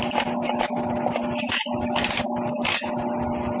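Small clicks and scrapes of a Nikkor 50mm f/2 lens being offered up and turned against a Nikon EM camera's lens mount: a few scattered ones, a cluster a little past two seconds in and a slightly louder one near three seconds. A steady electrical hum with a high whine sits underneath.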